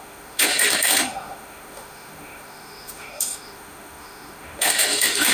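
Industrial sewing machine stitching in two short stop-start runs of well under a second each, a few seconds apart, the way a seam is sewn slowly bit by bit. A couple of faint single clicks fall in the pauses.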